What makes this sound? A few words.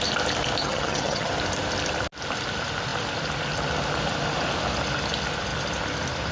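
frying potatoes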